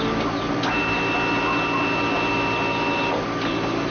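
Canon D520 multifunction printer running a multi-page scan, moving from one page to the next. Its mechanism runs with a steady high whine from about a second in until just past three seconds, with a click where the whine starts and another where it stops.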